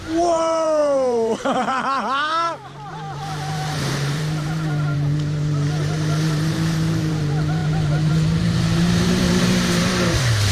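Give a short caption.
Can-Am Maverick X3 side-by-side's engine revving hard as it runs through lake surf, over a rush of water spray.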